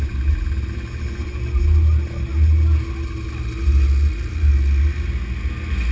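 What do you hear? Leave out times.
Motorcycles riding slowly in a group, engine noise mixed with an uneven low rumble of wind on the microphone of a camera moving with them.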